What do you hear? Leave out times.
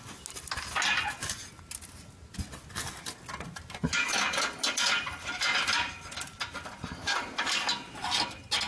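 Light metallic clinks and scrapes in irregular bunches as the coil springs on a car's spring-loaded exhaust flange bolts are wiggled by hand against the rusty exhaust pipe. The owner takes this flange for the source of a metal rattling noise.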